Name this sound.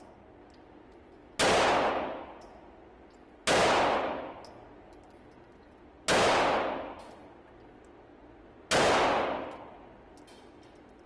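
pistol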